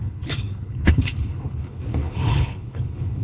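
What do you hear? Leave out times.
Metal socket wrench clicking and clinking irregularly on the brake booster's mounting nuts behind the brake pedal, with scattered sharp metallic knocks over a low handling rumble.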